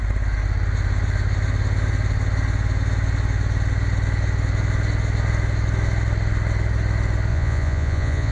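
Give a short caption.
Triumph Bonneville T120 parallel-twin motorcycle engine running steadily while the bike cruises along a road, heard from the rider's seat.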